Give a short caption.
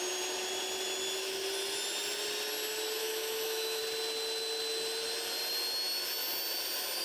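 Perfect 10-litre commercial vacuum cleaner's motor running on reduced voltage from a variac, its whine rising steadily in pitch as the voltage is turned up during a test for a short.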